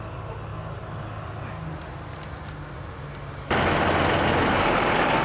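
Tractor engine idling, a steady low hum that steps up slightly in pitch about one and a half seconds in. Near three and a half seconds in, the sound jumps abruptly to a much louder rushing noise.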